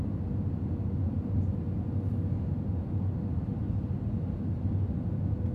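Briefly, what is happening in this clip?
Cabin noise of an Airbus A320-family airliner on final approach: a steady jet engine drone with a faint steady whine.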